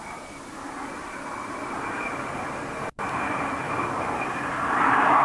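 Rushing air of a glider in flight, growing steadily louder as it comes close and peaking near the end, over a thin steady high whistle. The sound cuts out for a split second just past halfway.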